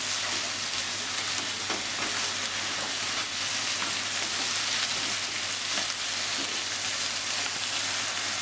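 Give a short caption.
Diced chicken, onion and sweetcorn sizzling steadily in oil in a nonstick frying pan as they are stir-fried with a spatula, with a few light knocks of the spatula against the pan.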